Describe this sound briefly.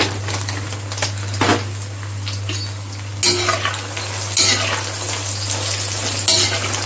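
A metal spatula scrapes and knocks against an aluminium kadhai as makhana (fox nuts) are stirred and fried in ghee. There are five sharp clanks spread through it.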